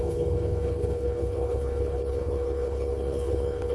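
A steady droning tone with many overtones over a low hum, holding unchanged throughout.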